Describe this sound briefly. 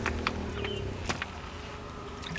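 Water splashing and slapping in a boat's fish well as live fish thrash, with scattered sharp clicks and knocks over a low steady rumble.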